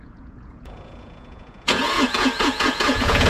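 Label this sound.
excavator engine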